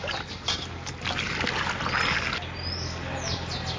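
Water splashing and dripping as peeled snake gourds are rinsed by hand in a steel bowl and lifted out, with a few short bird chirps.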